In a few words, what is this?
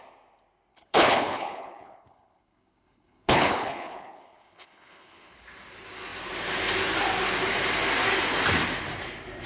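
pistol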